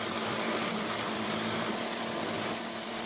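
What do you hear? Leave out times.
High-pressure water spray from a pressure-washer lance blasting caked mud off an excavator's steel crawler track: a steady spray hiss over the steady hum of a running engine.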